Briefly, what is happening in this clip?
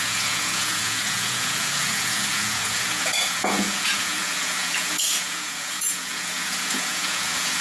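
Masala-coated sardines frying in oil on a cast-iron dosa griddle.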